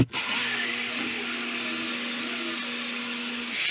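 Corded electric drill with a hole saw running faintly and steadily: a low, even hum with a light hiss.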